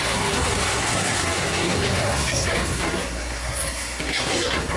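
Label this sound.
truck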